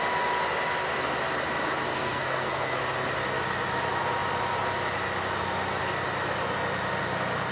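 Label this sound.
motorcycle engine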